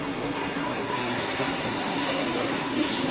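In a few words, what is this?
freight train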